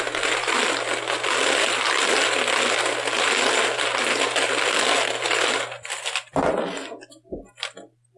This is a sound I created that is meant to replicate the sound of a bingo spinner spinning bingo balls. At the end, a ball drops and rolls an inch or so. This sound was made using 3D printed balls and two colanders.
Balls, Bingo, Rolling